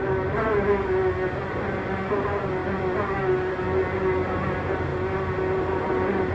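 Housefly buzzing as it flies about a room, a continuous drone whose pitch wavers slightly up and down as it moves, over room tone.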